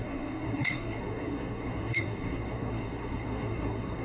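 Two sharp, ringing clinks of tableware, about a second and a half apart, over a steady low hum.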